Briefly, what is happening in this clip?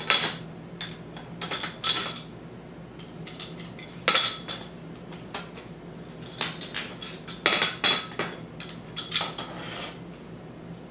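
Metal parts of a take-down bow saw, its square aluminium tube frame and steel blade, clinking and knocking as it is taken apart and packed away: scattered clusters of sharp clicks with short gaps between.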